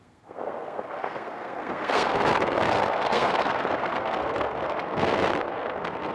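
Wind rushing over a helmet camera's microphone under an open parachute canopy. It swells in about half a second in, stays loud and gusty, and drops away briefly near the end.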